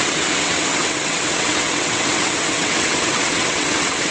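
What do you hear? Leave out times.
A waterfall in heavy rainy-season flow, pouring over granite boulders into a pool: a steady, loud rush of water.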